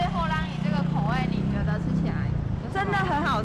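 Women talking, with a steady low street rumble underneath.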